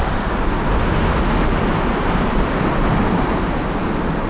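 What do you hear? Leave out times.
Surf washing onto the beach with wind buffeting the microphone: a steady rushing noise with rough low gusts underneath.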